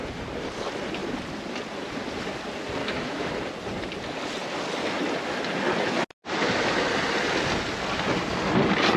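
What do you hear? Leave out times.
Wind and breaking waves rushing past a small sailboat under way in open ocean, with wind buffeting the microphone. The rush is broken a few times by brief silent gaps where shots are cut together.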